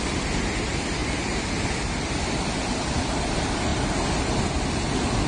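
Steady rushing of a tall waterfall, some 40 to 50 metres high, pouring into its pool.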